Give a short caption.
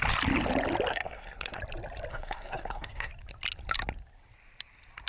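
River water sloshing, splashing and gurgling around a camera held at and under the surface of a fast-flowing river.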